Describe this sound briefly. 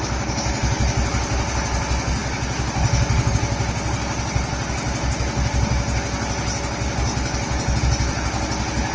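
Engine-driven power rice thresher running steadily.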